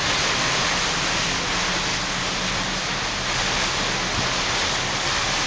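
Strong gusty wind blowing through palm fronds and trees: a steady rushing hiss, with a short low thump near the end.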